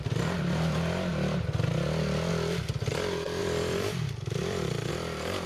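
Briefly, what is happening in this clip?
Dirt bike engine running and revving unevenly as it is ridden slowly down a steep, muddy trail, getting louder as it comes close, with clatter and knocks from the bike over the rough ground.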